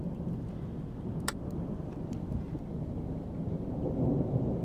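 Low, continuous rumble of distant thunder from a tornadic storm, growing a little louder near the end. A single sharp click comes about one and a half seconds in.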